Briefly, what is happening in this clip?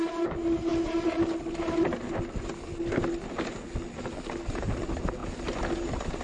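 Mountain bike rolling over rough dirt singletrack: the rear freehub buzzes steadily while coasting.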